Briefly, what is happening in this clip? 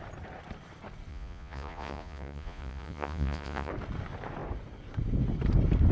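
Wind buffeting the camera microphone on a Commencal downhill mountain bike descending dry dirt singletrack, with tyres rolling over the dirt and sharp rattles from the bike over bumps.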